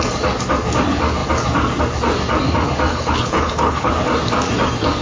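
Tiny puppies licking and smacking at a soft treat held to their mouths: faint, quick wet licks in an even rhythm, several a second.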